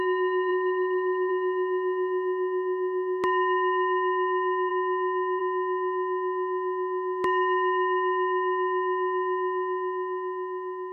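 A meditation singing bowl struck three times, about four seconds apart, each strike leaving a long, wobbling ring. The last ring fades away near the end.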